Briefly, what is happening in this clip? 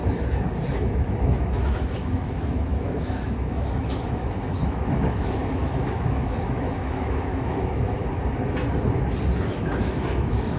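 Container wagons of a freight train rolling past close by: a steady low rumble of wheels on rail, with irregular clicks and knocks from the wheels and couplings.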